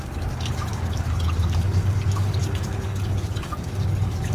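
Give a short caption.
Small water fountain spout dripping and trickling steadily, with many small drops falling throughout.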